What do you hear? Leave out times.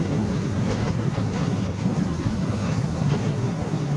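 Small narrow-gauge tourist train running along its rails, a steady low rumble heard from inside the front car.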